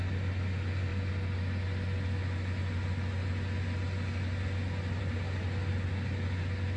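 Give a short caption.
Mercedes-Benz OM936LA six-cylinder diesel engine of an articulated bus running steadily at cruising speed with a deep drone. It is heard from inside the passenger cabin through an open rear floor hatch, with a faint steady whine above it.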